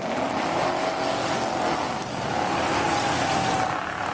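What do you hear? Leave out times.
Modified 4x4 pickup trucks' engines running loud and revving as they drive through a mud bog pit, the engine pitch rising and falling several times.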